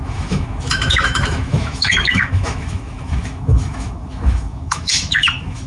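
Budgerigar chirping in short bursts: a cluster about a second in, another around two seconds in, and the loudest a little after five seconds in.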